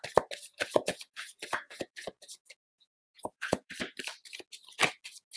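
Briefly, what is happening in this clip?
Tarot deck shuffled by hand: a quick, soft patter of card clicks and snaps.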